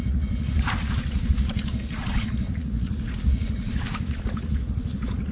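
A small engine running steadily close by, with water splashing briefly about three times.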